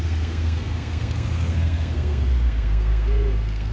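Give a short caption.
Outdoor street ambience while walking with a crowd: a steady low rumble on the microphone, with faint distant voices calling now and then.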